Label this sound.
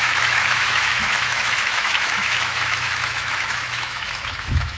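audience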